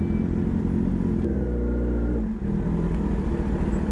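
Kawasaki ZX-10R's inline-four engine running at low revs as the bike rolls in and stops, with other superbike engines running alongside. A steady held engine note comes about halfway through, then drops away suddenly.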